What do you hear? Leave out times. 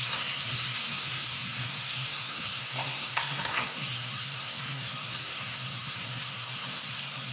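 Chopped chicken pieces and ginger slices sizzling in hot oil in a wok.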